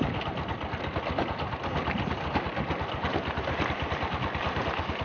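Motorcycle engine running at an even pace while being ridden, heard from the rider's seat, over a steady hiss of wind and road noise.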